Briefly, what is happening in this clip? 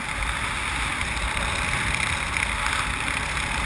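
Steady wind rushing over the skydiver's camera microphone during a descent under an open parachute.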